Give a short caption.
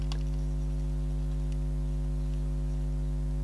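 Steady electrical mains hum throughout.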